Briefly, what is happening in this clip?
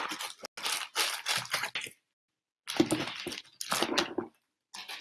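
Packing material crinkling and rustling as an item is unwrapped from its package by hand, in four bursts with short pauses between.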